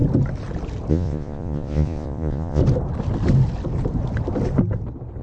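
Wind rumbling on the microphone, with repeated short splashes as a hooked fish thrashes at the water's surface beside the kayak.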